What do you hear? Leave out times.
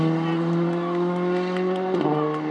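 Rally cars at full throttle on a tarmac stage, one after another.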